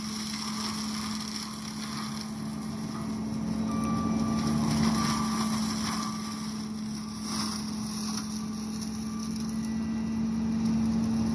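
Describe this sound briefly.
John Deere 333G compact track loader running under load, its MH60C mulching head spinning and grinding into brush and saplings. A steady drone with a slight waver, with scattered cracks as the wood is shredded.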